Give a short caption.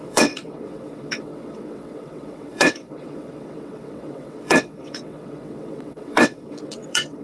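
Hammer blows on hot A2 tool steel laid over a hot-cut hardy on an anvil, cutting the bar.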